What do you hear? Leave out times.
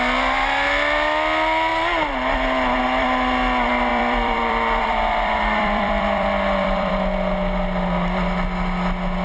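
Suzuki GSX-R1000 inline-four sportbike engine under way on track, heard from a camera on the bike's tail over a steady rush of wind.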